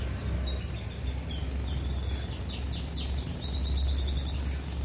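Small birds calling in the trees: scattered short high chirps, with a quick run of repeated falling notes about three seconds in, over a low steady rumble.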